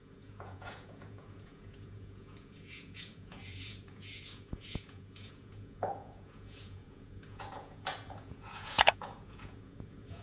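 A small hand-held carrot cutter scraping along a raw carrot in repeated short strokes, about two a second, with one sharp click a little under nine seconds in.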